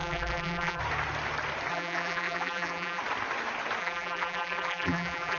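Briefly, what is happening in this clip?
Audience applauding steadily.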